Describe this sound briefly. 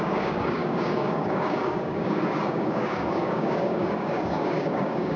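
Lockheed Martin F-22 Raptor's twin Pratt & Whitney F119 turbofan jet engines running at high power during a demonstration pass: a loud, steady jet noise with a crackling edge.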